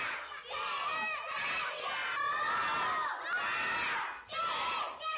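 A group of children shouting and cheering together, in a run of loud shouts about a second apart.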